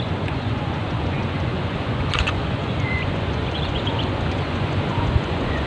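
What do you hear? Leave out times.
Outdoor ambience: a steady low rumble of wind on the microphone.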